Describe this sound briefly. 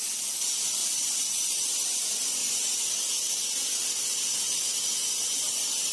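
Compressed-air plaster spray gun of a Wagner PC 830 plaster sprayer hissing steadily as it blows plaster onto a ceiling. A thin high whistle runs through the hiss, with a faint hum underneath.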